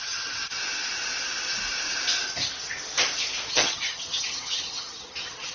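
Shower running behind a curtain, a steady hiss of falling water, with a few short knocks in the second half.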